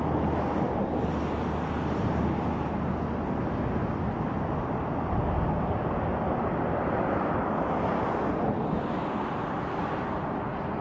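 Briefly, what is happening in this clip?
Boeing 787-9 airliner on final approach, its twin turbofan engines giving a steady rushing jet noise that swells as the aircraft comes close and passes low overhead.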